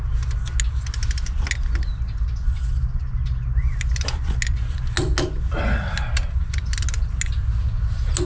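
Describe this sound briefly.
Hand tools (wrench, ratchet and socket) clinking and clicking against engine hardware in scattered, irregular strokes, over a steady low hum.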